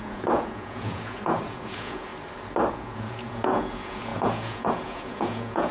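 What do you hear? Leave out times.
Plastic stylus tapping on an interactive whiteboard screen.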